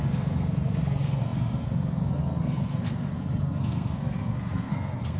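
Steady low rumble of a motor vehicle running on the road, with a few faint high chirps over it.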